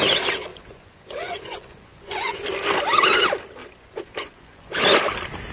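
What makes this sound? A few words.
RC car motor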